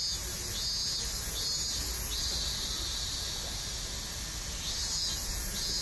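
Insects calling in a high-pitched, evenly pulsing rhythm, a little more than one pulse a second, breaking off after about two seconds and starting again near the end, over a steady low background rumble.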